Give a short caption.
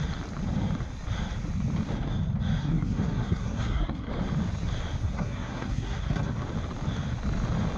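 Wind buffeting the microphone over the rumble and rattle of a Yeti SB140LR mountain bike riding fast down a dirt trail.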